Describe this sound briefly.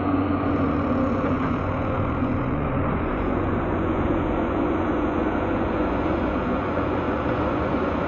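Diesel engine of a JCB tracked excavator running steadily under load as it digs earth and loads a tractor trailer. A tractor's engine runs alongside it.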